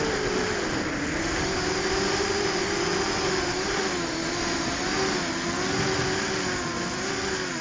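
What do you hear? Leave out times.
Brushless motors and propellers of an FPV hexacopter whining, heard on board, the pitch wavering up and down with the throttle.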